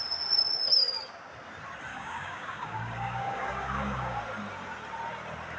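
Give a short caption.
Roadside traffic: vehicles passing now and then.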